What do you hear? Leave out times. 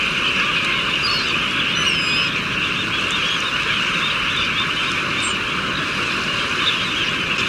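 A dense flock of red knots calling together: a continuous, steady chatter of countless overlapping soft calls, with a few thin higher calls standing out now and then.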